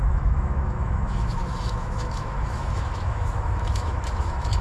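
Light scratchy clicks and scrapes of a tractor's engine-oil dipstick being handled and slid in its tube during an oil-level check, starting about a second in, over a steady low rumble.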